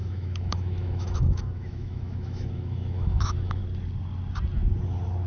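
Small helicopter's engine and rotor running in a steady low drone as it lifts off and hovers, with a few low bumps of wind on the microphone.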